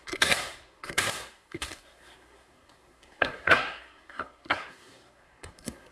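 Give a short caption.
A pneumatic brad nailer firing brads into redwood cleats: a series of sharp shots at irregular intervals.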